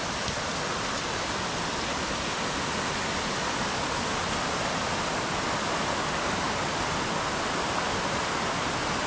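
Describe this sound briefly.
Steady rush of a mountain stream tumbling over granite ledges.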